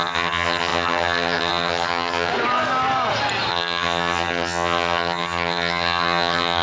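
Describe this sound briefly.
Sneakers squeaking on a hardwood court during a volleyball rally, with a few sharp hits of the ball, over a steady din of voices in a large hall.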